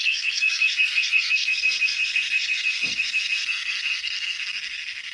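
A male cicada singing from a tree trunk: a loud, rapidly pulsing buzz made by its abdominal tymbals buckling, its mating call. The buzz slowly fades over the last couple of seconds.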